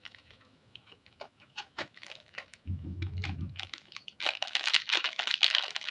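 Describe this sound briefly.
Plastic candy wrappers crinkling and tearing as they are handled and opened by hand.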